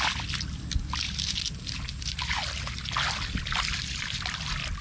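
Bare feet wading through shallow muddy floodwater, a quick irregular run of small splashes and sloshes, over a steady low rumble.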